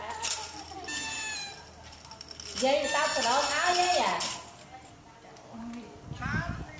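High-pitched voices talking and calling in several short phrases, with a quieter stretch of low, irregular noise near the end.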